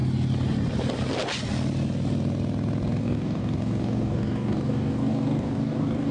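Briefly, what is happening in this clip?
Yamaha R1 sport bike's inline-four engine held at high revs through a long wheelie, its note climbing slowly, with a few brief rushes of wind noise.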